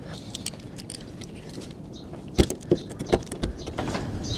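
A small hand tool scraping the welded corner of a vinyl window frame smooth, in short scratchy strokes and clicks. The loudest strokes come in a cluster about two and a half to three and a half seconds in.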